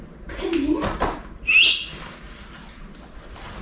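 A person gives one short, sharp whistle, rising and then falling, a little under two seconds in, to call a dog.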